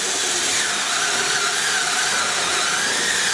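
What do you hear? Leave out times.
Cordless drill set to speed 2, boring the top hole for a mortice lock into an upright timber post with an auger bit.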